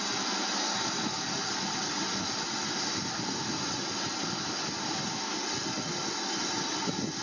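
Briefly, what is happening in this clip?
1953 Hunslet Austerity 0-6-0 saddle tank steam locomotive moving off with its train, steam hissing steadily from its open cylinder drain cocks.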